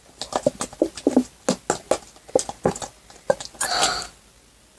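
Plastic squeeze bottle of white glue being squeezed upside down, the glue squelching out into a bowl: a run of irregular small clicks and crackles, then a brief soft hiss near the end.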